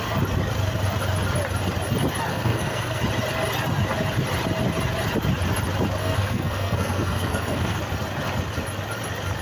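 Engines and tyre noise of police vehicles moving in a convoy, a steady low hum, with indistinct voices mixed in.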